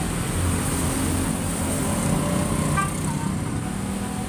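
Road traffic with a motor vehicle's engine passing close by. The low engine hum is loudest from about one to three seconds in.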